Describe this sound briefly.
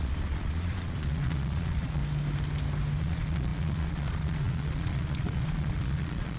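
Steady rain falling on leaves and flowers, an even hiss with many small drop ticks.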